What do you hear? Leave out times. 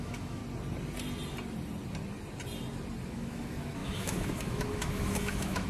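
Motorcycle engine running with its valve cover off, the rocker arms and valves ticking rapidly over the engine note.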